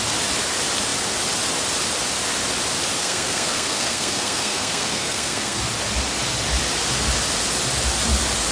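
Water from a man-made waterfall pouring and splashing down rockwork: a steady rushing hiss. From about five and a half seconds in there are a few low bumps on the microphone.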